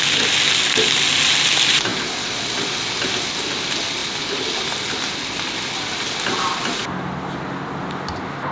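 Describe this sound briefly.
Food frying in a pan on a gas hob.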